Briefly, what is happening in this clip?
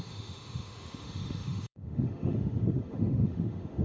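A small electric AC vacuum pump running steadily, a hum with fine high tones, under irregular low rumbling.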